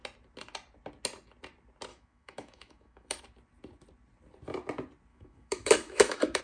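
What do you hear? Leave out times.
A small metal wrench tightening a nut onto a 6 mm push-in pneumatic fitting through the wall of a thin plastic storage box. It makes irregular clicks, knocks and scrapes of metal on plastic.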